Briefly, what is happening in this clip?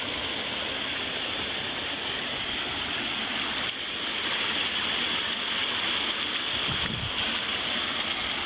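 Small waterfall in a rain-swollen stream pouring into a pool: a loud, steady rush of falling water.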